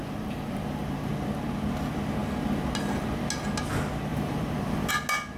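Metal tongs clinking against a skillet and a ceramic dish as chicken livers in cream sauce are tipped out of the pan: a few light clinks about two and a half seconds in, then two louder ones near the end, over a steady low hum.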